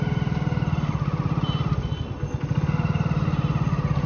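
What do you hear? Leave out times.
Motorcycle engine idling steadily, its evenly spaced firing pulses carrying through.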